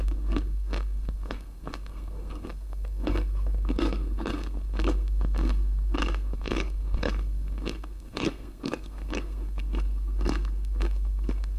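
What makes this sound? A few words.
chalk chewing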